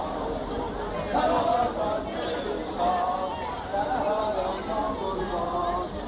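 Chatter of football fans in the stands, with several voices talking over one another.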